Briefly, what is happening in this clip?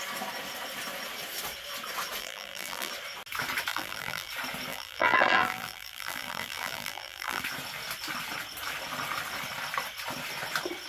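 Hot water being scooped from a steaming pot into a plastic basin for a bath.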